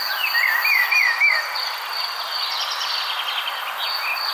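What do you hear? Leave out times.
Insects trilling in a steady, pulsing high tone over a constant hiss.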